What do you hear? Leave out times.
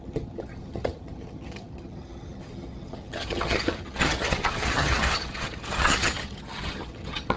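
Scattered light clicks and clinks of small metal parts being handled.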